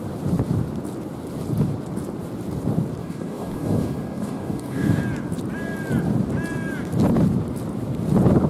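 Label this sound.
footsteps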